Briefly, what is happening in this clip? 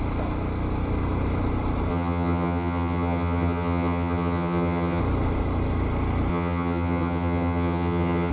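Bajaj Pulsar 180 motorcycle's single-cylinder engine running steadily under way, with wind and road noise.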